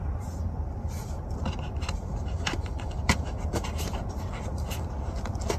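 Scattered light clicks and ticks of a hand working a hose or connector in the engine bay, over a steady low rumble.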